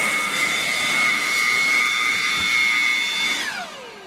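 Electric blower motor running at full speed with a steady high whine, air rushing through its tube. Near the end it is switched off and winds down, its whine falling in pitch.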